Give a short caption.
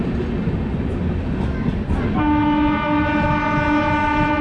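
Passenger train's horn sounding two blasts.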